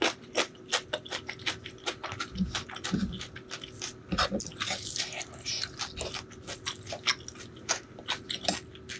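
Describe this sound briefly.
Close-miked wet eating sounds: chewing, curry gravy spooned onto rice, and fingers squishing and mixing the sauced rice, as many small wet clicks and smacks.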